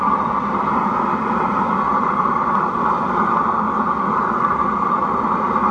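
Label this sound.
furnace burner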